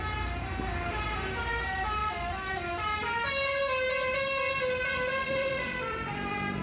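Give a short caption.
Road traffic running past: cars, motorbikes and buses.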